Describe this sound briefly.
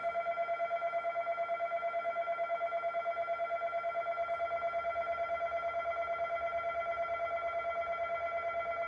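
Station departure bell ringing steadily with a fast, even pulse, signalling that the train is about to leave.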